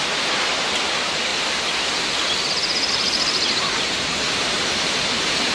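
Steady outdoor background hiss with no speech, and a faint high rapid trill passing through the middle.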